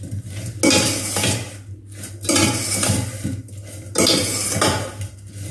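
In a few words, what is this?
spoon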